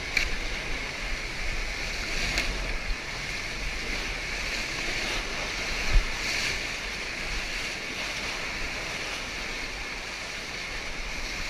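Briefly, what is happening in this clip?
Whitewater rapid rushing and splashing against an inflatable paddle raft as it runs the waves, with a few louder splashes.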